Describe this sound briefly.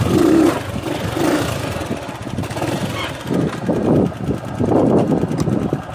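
Motorcycle engine running at idle or low speed, with a steady low chugging that swells irregularly.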